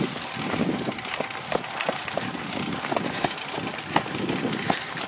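A BMX bike being wheeled along a dirt path on foot, with irregular light clicks and rattles from the bike and footsteps. Wind buffets the microphone in uneven low pulses.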